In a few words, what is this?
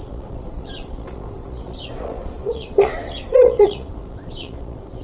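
bird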